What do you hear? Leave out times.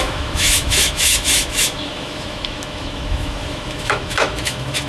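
A small brush scrubbing dust out of the inside of a PC case, bristles rubbing on the metal and plastic parts in short, irregular scraping strokes.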